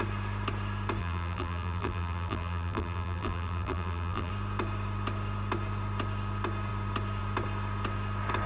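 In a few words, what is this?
clock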